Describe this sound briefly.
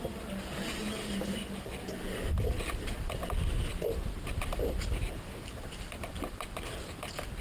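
A shotgun being handled with a camera mounted on it: scattered light clicks, rubs and knocks.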